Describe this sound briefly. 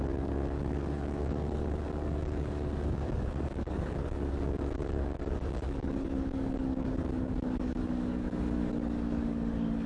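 Kawasaki Z250 parallel-twin engine running at cruising revs on the open road. Its pitch sags and climbs gently.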